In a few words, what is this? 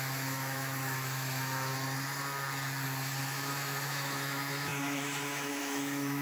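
orbital sander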